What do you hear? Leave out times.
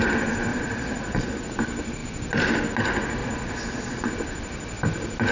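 Fireworks going off: about seven irregular sharp bangs, a couple in quick pairs, each with a short echoing tail.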